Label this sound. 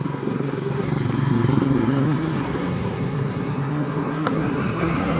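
motor vehicle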